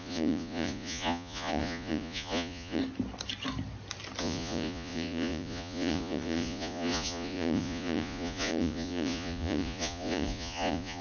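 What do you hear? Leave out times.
Powdery white ice being chewed close to the mouth: a dense, irregular run of crisp crunches.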